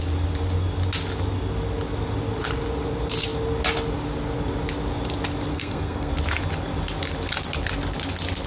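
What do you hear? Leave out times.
A utility knife blade cutting and scraping through the plastic shrink-wrap seal on a supplement bottle's cap, with a few sharp clicks.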